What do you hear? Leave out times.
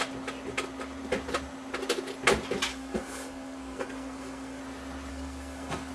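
Handling noise from a cardboard box being picked up and handled.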